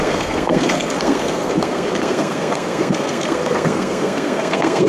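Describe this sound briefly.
Steady rush of a fast river current, with scattered small splashes.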